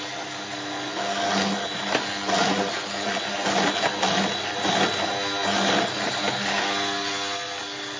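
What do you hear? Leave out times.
An electric power tool running with a steady motor whine, its loudness wavering as it works under changing load.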